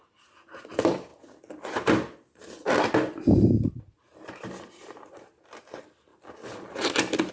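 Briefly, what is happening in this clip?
Scissors cutting the tape seals of a cardboard toy box, with the paperboard rustling and tearing as it is handled, in short irregular bouts with pauses between.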